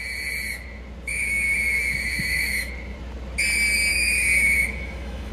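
Three long whistle blasts, each held at one steady high pitch for about a second or more, with short gaps between; the first is already sounding at the start.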